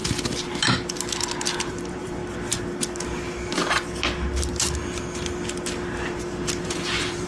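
Scattered light clicks and taps of a metal spoon and fork on a laminate countertop as a cherry hand pie is folded and its edge crimped with the fork. The sharpest click comes about half a second in, all over a steady faint hum.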